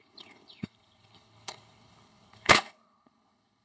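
Finish nailer shooting a nail into the timber rafter peak: one sharp shot about two and a half seconds in, with a lighter click about a second before it.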